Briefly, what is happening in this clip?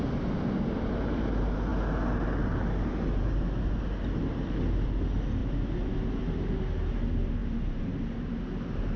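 A car driving on city streets: steady engine and tyre noise with a low rumble.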